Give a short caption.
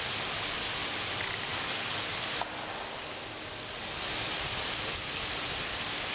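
Creek water rushing steadily over a small rock-ledge cascade, a constant hiss.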